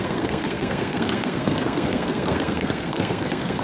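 Many members thumping their desks in applause, a dense steady patter of knocks from across the chamber.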